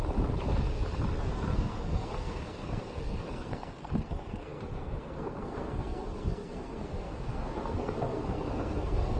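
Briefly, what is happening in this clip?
Wind buffeting the microphone over the rumble of bike tyres on a rough trail, with many small rattles and knocks from the bike.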